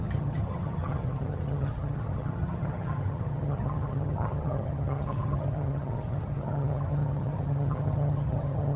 Calle, Mercedes, Buenos Aires, Argentina - Casa
En el patio de la casa donde viví mi infancia.
16 June, 15:00